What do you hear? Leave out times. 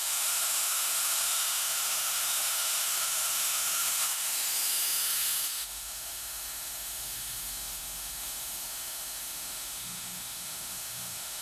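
Electric angle grinder fitted with a Besttools chainsaw-converter bar and chain, cutting through a log.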